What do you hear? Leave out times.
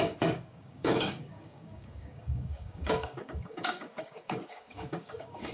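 A spatula knocking and scraping against a clay cooking pot as mutton curry is stirred.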